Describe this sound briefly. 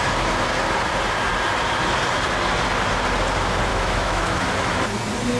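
Steady background noise: a continuous low rumble under an even hiss, with no clear individual events.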